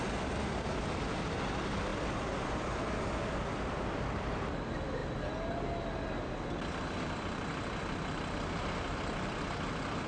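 Steady street traffic noise, a continuous even roar of passing vehicles and engines, with a faint brief rising-and-falling tone about five and a half seconds in.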